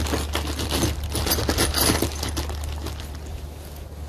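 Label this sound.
plastic bag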